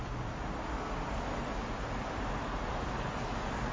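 Steady outdoor city ambience: a continuous, even rush of road traffic with a low rumble underneath.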